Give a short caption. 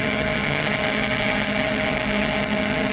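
Motorcycle engine running at road speed over steady wind rush on the microphone.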